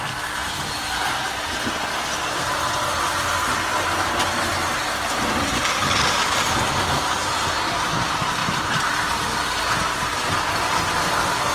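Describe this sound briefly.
Small electric toy train running round a plastic track.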